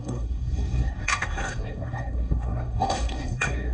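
Metal forks and spoons scraping and clinking against ceramic dinner plates, with a few sharp clinks: one about a second in and two near the end.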